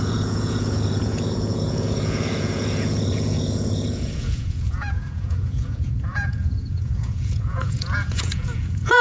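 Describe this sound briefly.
Goose honks.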